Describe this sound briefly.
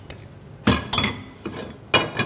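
Metal pots and a cooking utensil clattering on a gas hob: a few faint clicks.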